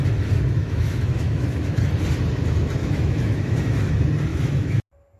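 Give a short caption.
Freight train of open-top gondola wagons rolling past close by: a steady, loud rumble of steel wheels on the rails.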